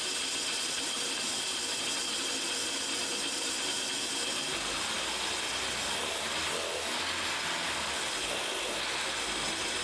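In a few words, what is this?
boat engine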